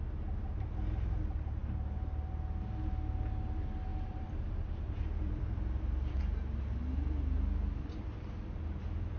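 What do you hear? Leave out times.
Pickup truck driving slowly with an aluminum open car trailer in tow: a steady low rumble of engine and road noise.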